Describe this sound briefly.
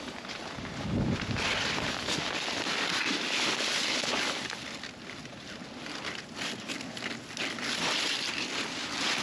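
Footsteps and rustling through a zucchini patch, with handling of a wooden harvest crate; a few dull thumps along the way.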